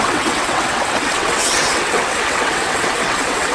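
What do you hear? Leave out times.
Shallow rocky stream running over stones: a steady, even rush of water.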